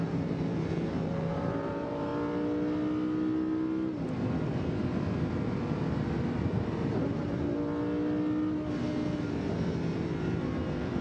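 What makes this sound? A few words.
car engine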